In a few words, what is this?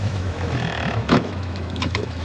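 outboard motor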